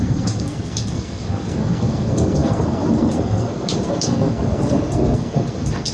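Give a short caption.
Thunderstorm.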